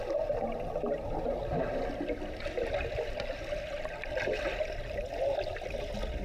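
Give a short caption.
Muffled underwater pool sound through a submerged camera: steady churning and bubbling water from swimmers moving around it, with a few faint clicks.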